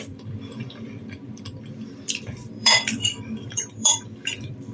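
Metal fork clinking and scraping against a ceramic bowl several times as food is scooped up. The loudest clink comes about three seconds in.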